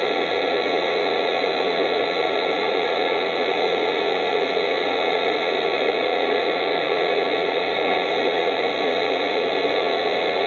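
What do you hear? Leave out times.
Vacuum cleaner running steadily as its hose nozzle sucks up ants from the paving: a loud, even rush of air with a steady motor whine.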